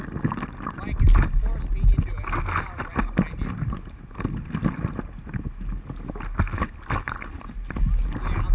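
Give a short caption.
Paddle strokes and river water splashing and knocking against a stand-up paddleboard, heard close on a camera mounted on the board, with irregular thumps and wind buffeting the microphone.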